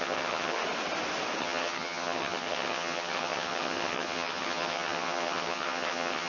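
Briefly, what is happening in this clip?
Wave pool in full swing: a steady rushing of breaking, churning water.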